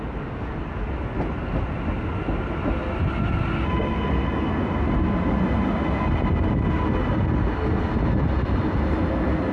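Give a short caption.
TransPennine Express Class 397 'Nova 2' electric multiple unit running slowly in along the platform: a low rumble of wheels on rail.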